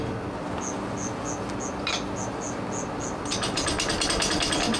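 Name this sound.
ratchet wrench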